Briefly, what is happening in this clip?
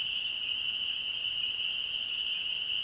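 Dense nighttime chorus of crickets: a steady, high-pitched trill.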